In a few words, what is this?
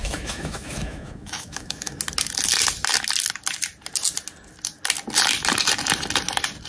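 card pack wrapper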